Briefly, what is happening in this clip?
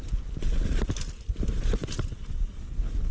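Mountain bike riding down concrete stairs.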